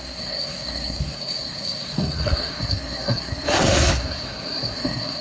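Insects trilling steadily in the background, with a few light knocks of hand work on the wooden window trim and, about four seconds in, one short harsh scrape as the trim is worked loose.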